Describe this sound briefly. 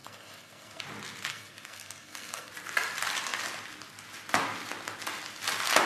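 Plastic bubble wrap crinkling in irregular bursts as it is handled and slit open with a small cutter.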